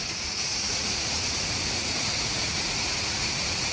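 Rain falling steadily, heard as an even hiss.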